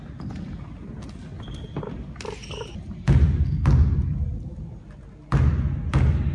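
A basketball bounced twice on a gym's hardwood floor, about two seconds apart. Each bounce is a loud thump that rings on in the hall's echo.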